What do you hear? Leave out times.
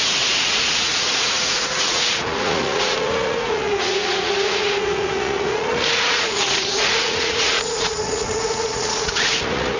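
FPV quadcopter's brushless motors (Cobra 2208 2000KV) and 6-inch propellers whining in flight, the pitch dipping and rising with throttle through turns, with wind rushing over the onboard camera's microphone at times.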